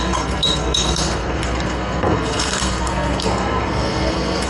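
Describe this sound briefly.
Metal spoon scraping and clinking against a ceramic plate while gathering up the last of the fried noodles: scattered light clinks.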